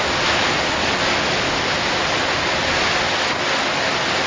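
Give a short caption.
Torrential rain and wet-road noise around a moving Hino Selega HD coach: a loud, dense, steady rushing hiss.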